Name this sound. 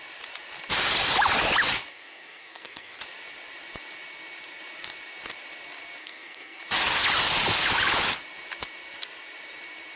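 woodworking handling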